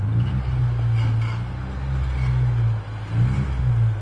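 Off-road rock crawler's engine running at low revs while it crawls down over boulders, its pitch shifting slightly with the throttle; the level dips briefly near the end and then a short burst of throttle follows.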